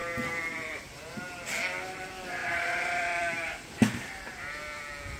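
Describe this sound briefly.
A pen of young lambs bleating over and over, many wavering calls overlapping one another.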